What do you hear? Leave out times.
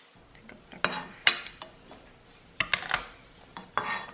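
Chef's knife chopping garlic cloves on a wooden cutting board.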